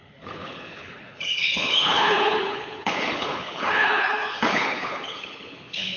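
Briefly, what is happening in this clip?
Badminton rally in a reverberant indoor hall: sharp racket strikes on the shuttlecock at irregular intervals, with voices in the background.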